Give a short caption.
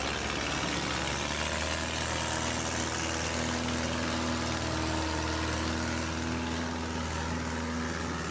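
Farm tractors' diesel engines running under load, pulling a loaded trailer up a steep rocky track.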